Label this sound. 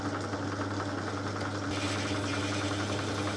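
metal lathe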